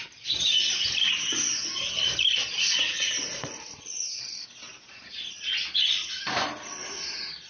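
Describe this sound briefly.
Budgerigars chirping and chattering in many short, high calls.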